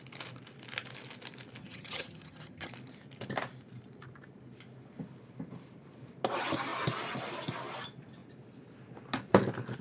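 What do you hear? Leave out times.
Sealed trading-card hobby boxes being handled on a table: cardboard boxes knocking, tapping and sliding, with plastic wrap crinkling.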